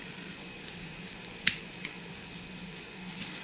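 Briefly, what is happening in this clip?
Small plastic and metal parts of Corgi Toys Aston Martin DB5 die-cast models being worked apart and handled by hand.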